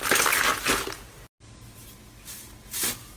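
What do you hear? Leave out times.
Hands squeezing and tearing thick slime in a glass bowl: a dense, sticky crackling and popping.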